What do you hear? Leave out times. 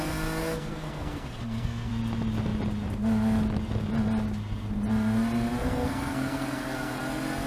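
BMW E46 M3 race car's S54 3.2-litre straight-six, heard from inside the cockpit under racing load.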